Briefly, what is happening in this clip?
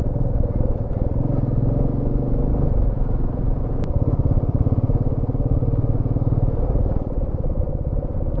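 Motorcycle engine running steadily while riding, mixed with wind noise on the microphone.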